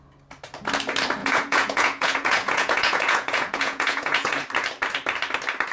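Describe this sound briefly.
A final acoustic guitar chord fading out.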